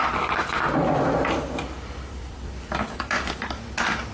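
Ribbon-wrapped wooden dowel rods and wooden clothespins clattering and tapping against a plastic tray as they are set down. A busy run of knocks comes first, then a few single taps.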